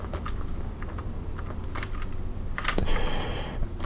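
A few faint, spaced-out computer keyboard key clicks, with a brief faint high-pitched whine late on.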